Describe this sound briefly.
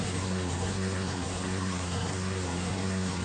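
Craftsman lawnmower's Briggs & Stratton Quantum single-cylinder engine running steadily.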